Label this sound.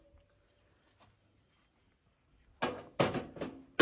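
hammer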